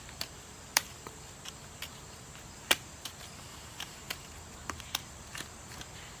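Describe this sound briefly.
Juggling balls landing in the hands: soft, irregular slaps and clicks as each catch is made, some louder than others, over a faint quiet background.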